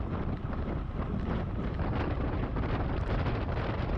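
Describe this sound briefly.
Wind buffeting a GoPro's microphone on a road bike racing at about 27 mph: a steady, loud rumble, with a few faint brief ticks over it.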